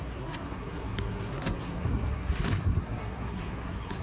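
A few light knocks and rubs from handling the cardboard boxes and steel frame of a motorcycle shipping crate, over a steady low rumble.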